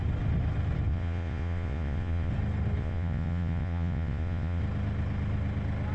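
Kioti compact tractor's diesel engine idling steadily, with a steady higher hum joining about two seconds in.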